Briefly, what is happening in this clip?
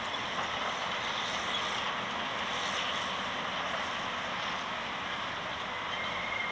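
Diesel engines of heavy earthmoving machines, a crawler bulldozer and wheeled motor scrapers, running steadily as they work. It is one continuous mechanical noise with no pauses.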